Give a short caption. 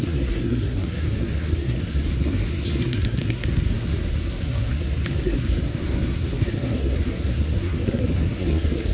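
A steady low rumble.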